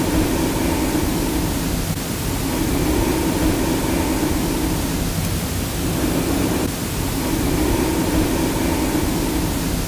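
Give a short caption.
A steady hiss.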